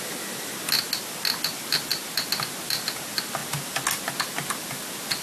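Typing on a computer keyboard: irregular key clicks start about half a second in, thin out, then come in a quick flurry near the end.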